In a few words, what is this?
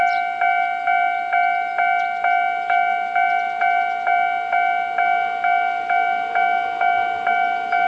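train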